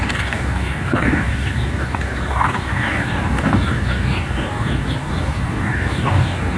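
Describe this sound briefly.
A large knife shaving the skin off a bottle gourd in soft scraping strokes.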